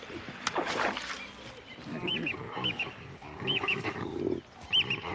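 Baboons screaming and calling in an aggressive squabble over a kill. The calls come as short high cries, often in quick pairs, repeated several times, with a harsher, lower call in the middle.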